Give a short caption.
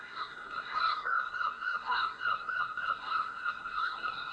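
A flock of birds calling.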